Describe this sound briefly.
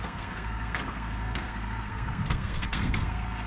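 Diesel engine of a Caterpillar backhoe loader running steadily while its bucket digs into an earth bank.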